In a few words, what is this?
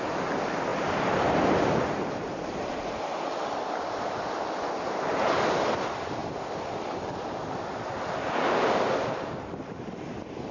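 sea waves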